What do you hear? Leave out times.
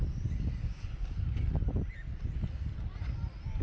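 Electric radio-controlled touring cars whining as they accelerate and brake around the track, rising and falling over heavy wind rumble on the microphone.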